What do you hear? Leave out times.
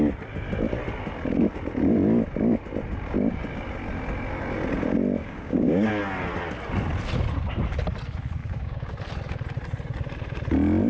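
KTM 300 TPI two-stroke enduro bike engine heard on board, revving up and down in short, repeated bursts of throttle while riding rough, rutted ground.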